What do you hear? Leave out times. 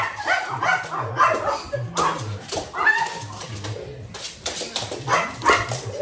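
Several dogs barking and yipping in excited play, in short bursts throughout, mixed with people's voices.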